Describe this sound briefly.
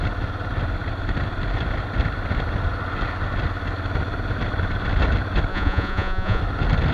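Wind buffeting the microphone of a motorcycle under way, over the low steady hum of a Honda NC750X's engine and road noise.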